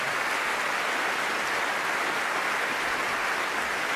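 A large theatre audience applauding, the clapping of many hands steady and even throughout.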